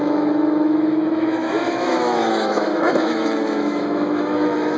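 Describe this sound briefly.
Endurance race cars' engines at full throttle passing one after another, each engine note dropping in pitch as the car goes by. Between passes the engines of other cars around the circuit run on continuously.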